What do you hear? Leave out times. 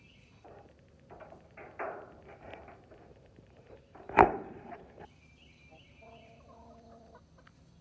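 Chickens clucking close by in short irregular bursts.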